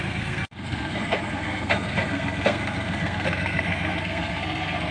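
Diesel engine of a 12-tonne hydra crane running steadily, with a few faint knocks over it. The sound cuts out for an instant about half a second in.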